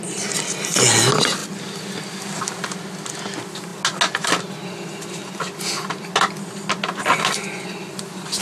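Scattered sharp metallic clicks and taps from tools and valve parts being handled on an Atomic 4 marine engine block, with a louder bump near one and a half seconds in, over a steady low hum.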